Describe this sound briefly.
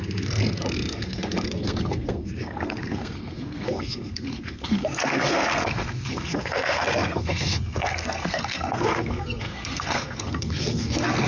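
A hooked striped bass splashing and thrashing at the water's surface in several irregular bursts.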